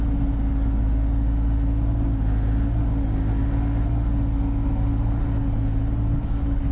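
Bobcat E42 R series mini excavator's diesel engine running steadily under digging load, heard from inside the closed cab as the boom and bucket dig dirt. It cuts off suddenly near the end.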